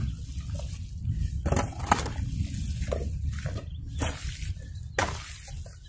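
Hoe blade working a heap of wet clay mud for red bricks: about half a dozen irregular squelches and scrapes as it cuts into and pushes the mud.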